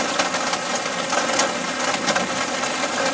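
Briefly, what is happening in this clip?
A vehicle's engine running steadily, heard from inside the cab, with scattered faint ticks.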